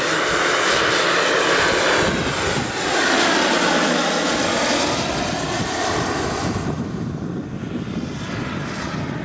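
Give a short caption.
Pahl Taurus two-stage model turbine and five-blade rotor of a 9 ft scale Mi-24 RC helicopter in flight: a steady high turbine whine over rotor noise.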